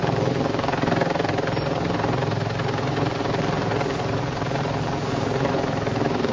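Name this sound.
engine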